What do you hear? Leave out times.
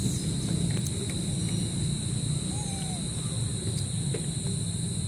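Steady insect chorus: a continuous high, shrill buzz that holds unbroken, with a faint short call or two.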